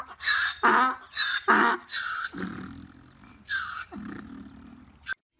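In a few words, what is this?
laughter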